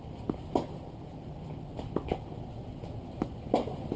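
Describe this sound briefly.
Tennis rally on a hard court: sharp pops of a racket hitting the ball.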